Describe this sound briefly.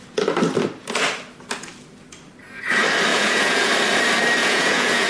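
A few short knocks.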